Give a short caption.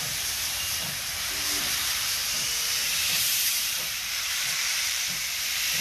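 NSW C38-class streamlined steam locomotive 3801 working slowly with its cylinder drain cocks open: a loud, steady hiss of escaping steam over slow, low exhaust beats.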